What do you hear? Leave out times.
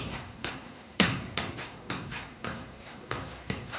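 Soccer ball being juggled.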